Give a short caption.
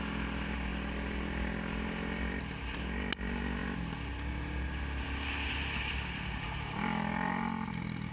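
Dirt bike engine running, its pitch rising and falling as the throttle opens and closes, with wind buffeting the bike-mounted camera's microphone.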